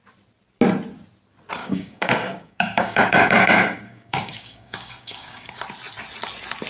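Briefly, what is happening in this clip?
Intermittent clatter and knocks of plastic bowls and utensils being handled, in short bursts with silent gaps between them.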